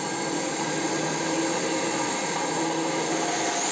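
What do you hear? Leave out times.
A homemade lathe's belt-driven electric motor starts and runs steadily.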